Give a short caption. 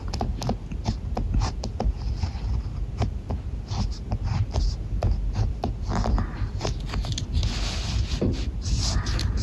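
Ballpoint pen tip scratching across paper as kanji are written stroke by stroke: faint short scratches with brief pauses between them, and small clicks scattered through.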